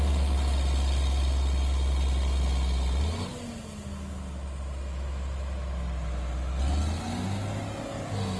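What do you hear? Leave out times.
Big four-wheel-drive tractor's diesel engine running hard while bogged down in mud, its low steady note dropping and rising in pitch several times as the revs change.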